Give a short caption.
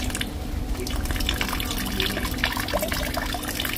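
Rain dripping: water drops falling in quick, irregular ticks over a steady wash of trickling rainwater.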